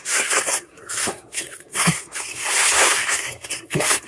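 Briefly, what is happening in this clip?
Plastic bag crinkling and rustling in irregular bursts as it is handled, with a few knocks.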